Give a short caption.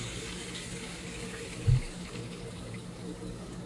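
Carbonated soda poured from a can into a glass of ice, with a few sharp clinks as the pour starts. A long fizzing hiss follows and slowly fades.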